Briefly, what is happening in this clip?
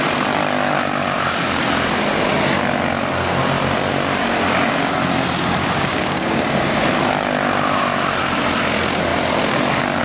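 Several quarter midget race cars with Briggs & Stratton Animal single-cylinder four-stroke engines running at racing speed around a small oval, their engine notes overlapping in a steady buzz.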